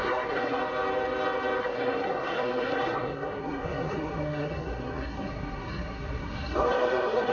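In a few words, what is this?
train horn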